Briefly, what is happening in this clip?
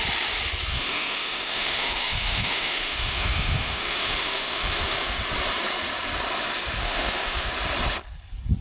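Garden hose spray nozzle hissing steadily as water sprays into a plastic bucket of chicken and rabbit manure, churning it up.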